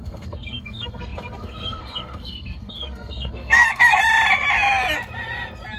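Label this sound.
rooster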